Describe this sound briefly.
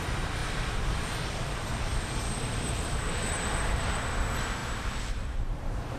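Claas combine harvesters running while cutting and threshing grain: a steady low engine drone under a wash of machinery noise.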